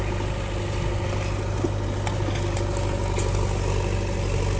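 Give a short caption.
Farm tractor's diesel engine running steadily under load.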